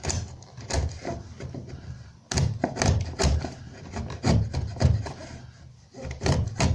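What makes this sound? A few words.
hand tool on wood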